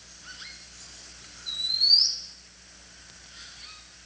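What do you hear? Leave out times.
A bird calling.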